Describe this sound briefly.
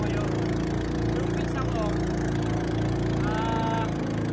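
A small engine running steadily at an unchanging speed, loud and even throughout, with voices heard over it.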